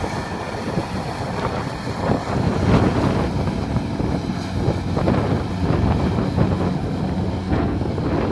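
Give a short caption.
Kubota rice combine harvester working in the field: a steady diesel engine drone under a dense mechanical din from the harvesting machinery.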